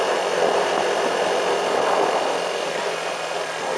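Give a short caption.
Motorcycle engine running under way, with rushing wind and road noise.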